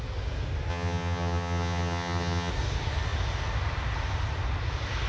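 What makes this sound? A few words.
jet engine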